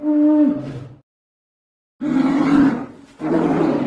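Polar bear roaring: one pitched roar of about a second, then after a short pause two more roars in quick succession.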